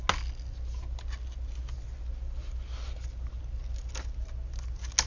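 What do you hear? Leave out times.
HP Omen 15 laptop's screen bezel being pried away from the LCD panel with a thin pry tool: scattered clicks, scrapes and crackles as the bezel and its double-sided tape come apart.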